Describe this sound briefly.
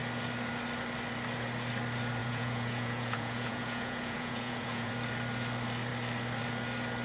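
The tape transport of a Samsung DVD-V9800 DVD/VCR combo whirs steadily as it fast-winds a VHS cassette.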